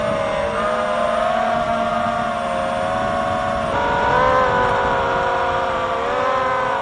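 A 5-inch FPV quadcopter on a 4S battery hovering, its motors and propellers whining with several steady tones. About three and a half seconds in, the sound switches from the quad on standard propellers to the same quad on Foxeer Donut 5145 toroidal propellers, whose whine is pitched lower and sounds less harsh.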